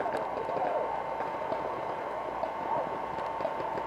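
Many paintball markers popping in quick, irregular shots across the field, with distant shouting from players.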